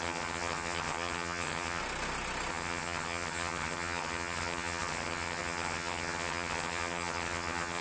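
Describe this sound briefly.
Tractor engine running steadily while driving a tractor-mounted post-hole auger that bores into the soil, the engine note shifting slightly as the auger works deeper.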